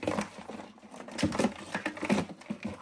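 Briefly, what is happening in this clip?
Live blue crabs and metal kitchen tongs clattering and scraping against a hollow plastic cooler: a run of irregular knocks and clicks as the crabs are picked through.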